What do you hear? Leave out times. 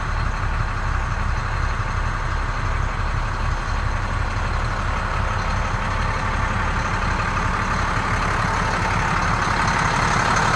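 A 2006 International 4300 truck's DT466 inline-six diesel idling steadily with an even low pulse.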